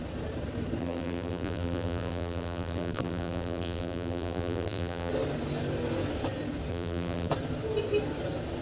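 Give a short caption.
Steady low rumble like passing street traffic, with faint voices.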